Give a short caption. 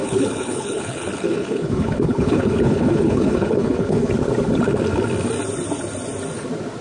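Scuba diver breathing underwater through a demand regulator.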